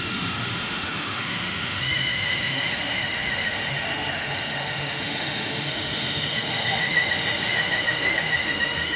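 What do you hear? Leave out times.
Class 350 Desiro electric multiple unit pulling away, its traction equipment giving a layered electric whine of several tones that slowly rises in pitch as it gathers speed.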